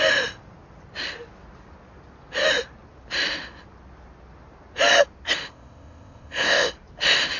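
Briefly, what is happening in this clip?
A young woman sobbing.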